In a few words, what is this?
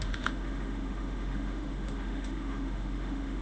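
computer keyboard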